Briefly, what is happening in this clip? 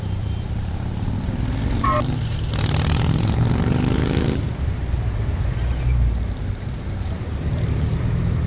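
Road traffic heard from a moving vehicle: a steady low engine and road rumble.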